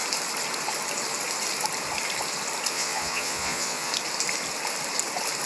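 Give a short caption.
Steady rain falling: an even hiss with many small drops tapping and an occasional sharper drip.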